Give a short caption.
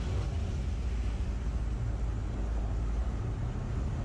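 A farm truck's engine heard from inside its cab during a drag-strip pass.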